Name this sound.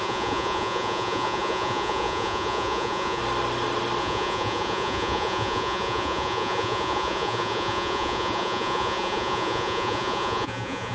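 fan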